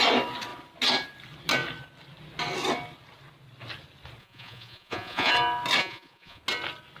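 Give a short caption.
A spatula stirring mushroom fry in a metal kadai, knocking and scraping against the pan. The strokes come in two runs with a short lull between, and each clank leaves a brief metallic ring.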